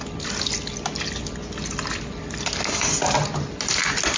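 Beef broth poured from a can into a foil pan of vegetables, trickling and dripping. From about three seconds in, aluminium foil crinkles and crackles as the pan is handled, the loudest sound near the end.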